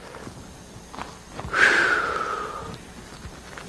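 A man's audible breath out, a breathy rush of about a second that starts about two seconds in and fades away.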